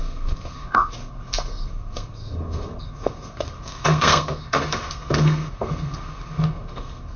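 A light wooden table being handled and set in place: one sharp knock about a second in, then a brief scraping rustle around the middle, with scattered light knocks and rubs.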